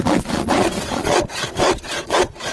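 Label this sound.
bow saw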